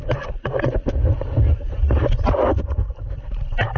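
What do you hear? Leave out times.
Water splashing and sloshing against a jet ski's hull as a person in the water holds on to it, with irregular knocks and clatters of hands on the hull over a constant low rumble of buffeting on the microphone.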